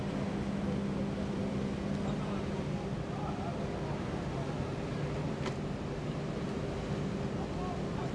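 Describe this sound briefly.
A cruise ship's machinery humming steadily.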